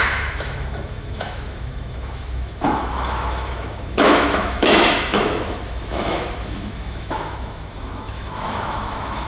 Nürtingen, Deutschland - 500m
training on a rowing machine ergometer